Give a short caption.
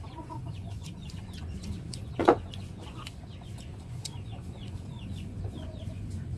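Chickens clucking.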